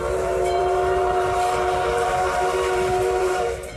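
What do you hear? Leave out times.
Steam locomotive chime whistle blown for a road grade crossing: four long blasts and two short ones, each a steady multi-toned chord, over the train's low running rumble.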